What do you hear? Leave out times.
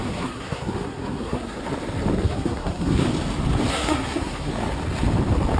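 Wind rushing over the action camera's microphone, mixed with a snowboard sliding and scraping over groomed snow during a downhill run.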